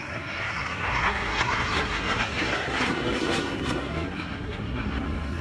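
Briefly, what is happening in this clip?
Fighter jet flying past overhead.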